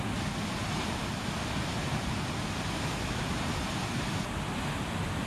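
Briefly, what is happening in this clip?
Storm drain outfall gushing floodwater into a swollen river: a loud, steady rush of water.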